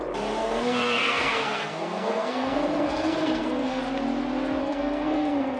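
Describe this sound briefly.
Turbocharged B58 straight-six of an xDrive-converted BMW M140i drag car launching hard.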